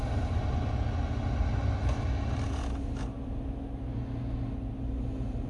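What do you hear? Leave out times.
Chevrolet Silverado High Country pickup idling, heard as a steady low rumble from inside the cabin, with a few light clicks.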